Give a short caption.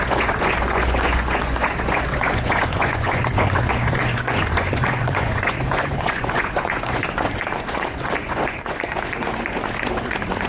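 A crowd of mourners gives a long farewell ovation: steady applause from many hands throughout.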